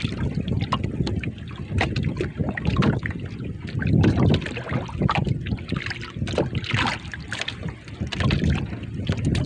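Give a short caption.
Water slapping and lapping against the hull of a small outrigger boat, with wind buffeting the microphone and irregular knocks throughout.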